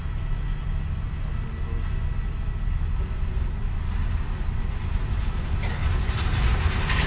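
Steady low rumble of a vehicle cabin, heard from inside an airport apron shuttle bus as it drives along the apron. A hiss swells in over the last two seconds.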